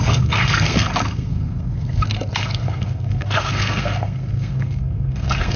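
Water sloshing and splashing in a small inflatable paddling pool as a child sweeps it out over the side with her hand, in several separate surges. A single sharp click comes about two and a half seconds in, and a steady low hum runs underneath.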